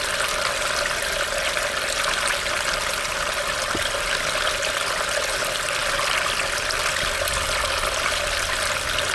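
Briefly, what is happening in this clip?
Steady rain, a constant hiss of falling water picked up by a trail camera's microphone.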